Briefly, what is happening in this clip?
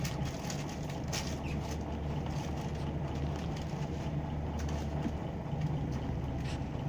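Bus engine and road noise heard from inside the passenger cabin.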